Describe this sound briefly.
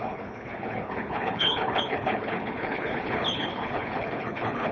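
Covered hopper freight cars rolling slowly along the rails with a steady rumble and clatter of steel wheels.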